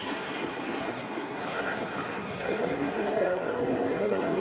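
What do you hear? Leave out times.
Freight train of autorack cars rolling past, with a steady rumble and clatter of steel wheels on the rails.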